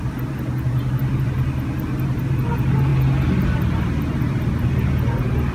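Steady low rumble, swelling a little around the middle, with the faint fast ticking of a Molnija mechanical pocket watch, about five ticks a second.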